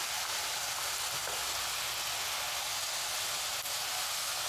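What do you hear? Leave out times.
Wheat-flour biscuit dough pieces deep-frying in hot oil in a kadai: a steady sizzling hiss, with a few faint clicks.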